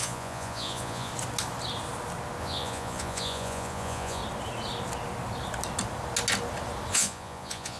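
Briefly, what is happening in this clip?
A small bird chirps over and over above a steady low outdoor hum.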